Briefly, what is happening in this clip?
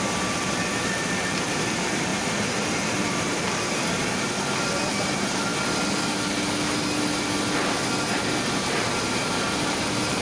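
Powered roller conveyor line running with steady machine noise: an even mechanical hum and hiss with faint steady whining tones and a couple of faint knocks.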